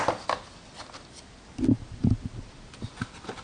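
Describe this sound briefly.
Cardboard box being handled and opened by hand.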